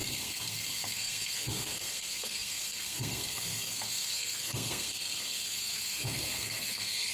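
Automatic pipe-clamp forming machine cycling: a thump about every one and a half seconds with lighter clicks in between, over a steady high hiss.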